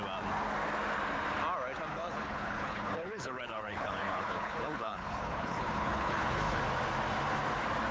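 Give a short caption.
Several supercars pulling away one after another, their engines revving with rising and falling pitch as they accelerate and change gear.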